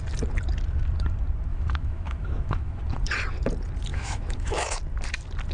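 Close-miked eating: chewing and wet mouth clicks, with a plastic-gloved hand squelching through squid tentacles in a saucy marinade. The loudest squishes come about three and four and a half seconds in, over a steady low hum.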